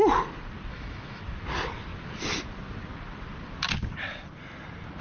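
A short "whew", then several brief puffs of breath blown into cupped hands to warm cold fingers. A single sharp click comes about four seconds in.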